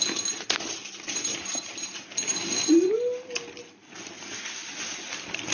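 Small square wheat cereal pieces poured from their bag into a ceramic bowl, pieces pattering and clinking in the bowl, with the bag rustling. About two and a half seconds in, a short rising whine is heard over it.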